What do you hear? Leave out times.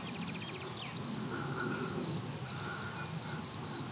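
A meadow insect chirring without a break in a fast, even pulse, high-pitched. A soft low sound swells and fades beneath it.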